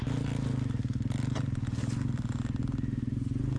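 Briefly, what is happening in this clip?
Enduro dirt bike engine running steadily at an even pitch.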